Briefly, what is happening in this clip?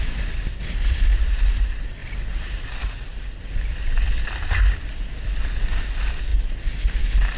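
Wind rushing over the camera microphone along with the hiss and scrape of skis sliding fast over groomed snow.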